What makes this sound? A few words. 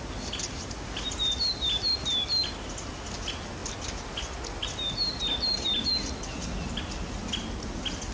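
bird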